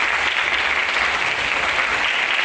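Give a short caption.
Theatre audience applauding.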